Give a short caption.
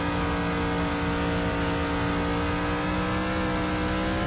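A car engine held at high revs.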